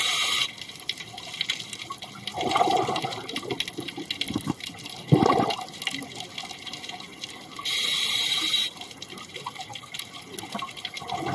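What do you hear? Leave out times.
Scuba diver breathing through a regulator underwater.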